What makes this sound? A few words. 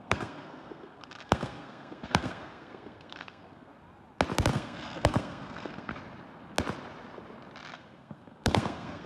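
fireworks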